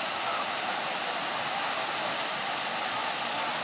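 Water rushing over a wide, stepped rock waterfall: a steady, unbroken hiss of falling water.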